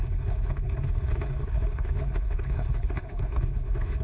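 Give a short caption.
Off-road vehicle engine running steadily while riding along a dirt road, with a heavy low rumble throughout.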